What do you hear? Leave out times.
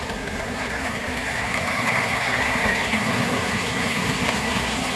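Model trains running on the layout.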